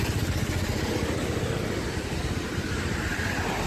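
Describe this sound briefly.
Low rumble of road traffic passing.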